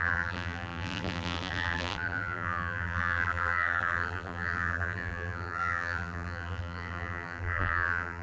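Several crows cawing over and over, the calls overlapping, with a single sharp click about two seconds in.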